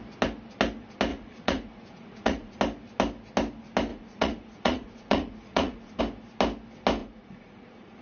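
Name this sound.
mallet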